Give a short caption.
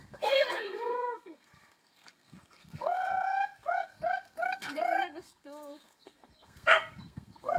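Native chickens calling.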